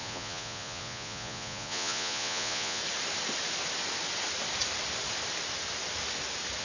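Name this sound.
ambience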